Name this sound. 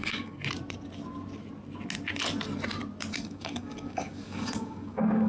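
plastic wrapper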